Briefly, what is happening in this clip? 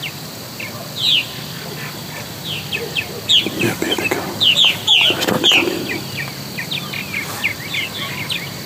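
Purple martins calling faintly from a flock circling overhead.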